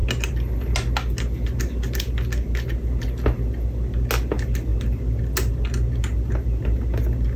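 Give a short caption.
Small irregular metal clicks and ticks of a hex nut driver turning the wheel nut on an RC crawler's rear axle, drawing the wheel hex onto the axle pin until it seats, over a steady low hum.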